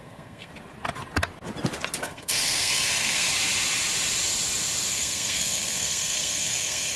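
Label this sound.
air chuck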